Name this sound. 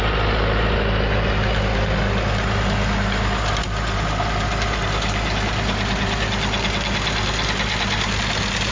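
tractor engine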